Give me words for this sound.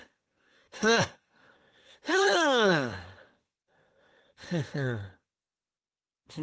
AS012949 excitement
voice of user AS012949
provocation, male, incitation, voice, wordless, instigation, incitement, human, man, excitement, vocal